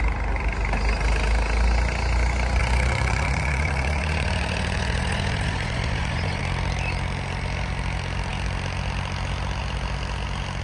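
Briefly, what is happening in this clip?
Tractor diesel engine running steadily under load as it pulls a rotavator through the soil, growing slightly fainter as it moves away.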